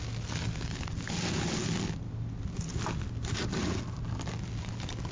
Sound effects > Natural elements and explosions
Spider web - stick - 2
Subject : Removing a spiderweb with a stick. Handheld Rode NT5 microphone with a WS8 Wind-cover. Date YMD : 2025 04 22 Location : Indoor inside a barn Gergueil France. Hardware : Tascam FR-AV2, Rode NT5 WS8 windcover. Weather : Processing : Trimmed and Normalized in Audacity. Maybe some Fade in/out.
FR-AV2, halloween, NT5, Rode, spider-web, spooky, Tascam, web, webbing